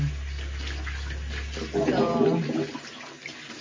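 Water tap running into a bathroom sink as lathered hands are rubbed and rinsed under the stream, washing the soap off.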